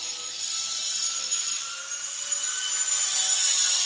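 Angle grinder running steadily as it grinds ceramic tile, a high whine over a rasping hiss, growing louder about two seconds in.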